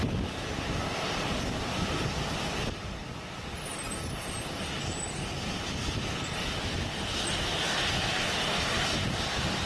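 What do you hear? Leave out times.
CFM56 turbofan engines of a taxiing Boeing 737 running at low taxi power: a steady jet roar with a faint whine.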